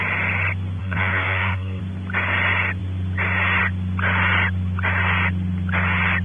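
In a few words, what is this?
barn owl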